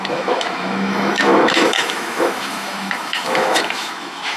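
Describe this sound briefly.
Sharp plastic clicks and taps from handling a headlamp's hinged plastic battery case and AAA batteries while the batteries are fitted into the compartment. The clicks come singly and irregularly.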